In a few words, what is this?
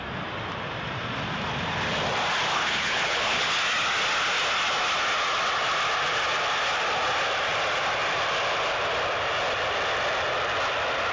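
jet airliner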